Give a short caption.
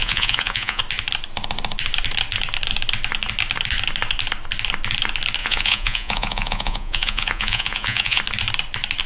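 Continuous fast typing on a Duck Orion v2.5 custom mechanical keyboard with a polycarbonate plate, lubed and filmed TKC Fierce Girls switches and ePBT keycaps: a rapid stream of keystrokes.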